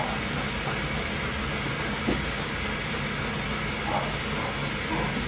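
Curved grooming shears giving a few faint snips as the hair on a dog's back foot is trimmed, over a steady low room hum.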